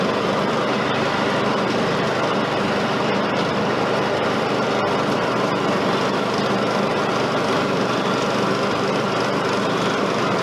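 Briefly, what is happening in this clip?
Riding mower's small engine running steadily under load while cutting through overgrown grass and weeds.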